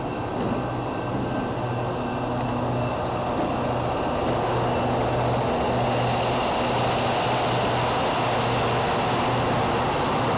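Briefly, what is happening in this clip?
Rail grinder train passing close by at a grade crossing.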